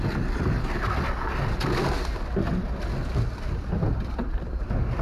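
Fishing-harbour ambience: a steady low rumble with wind buffeting the microphone, and one sharp knock about one and a half seconds in, with a few softer knocks around it.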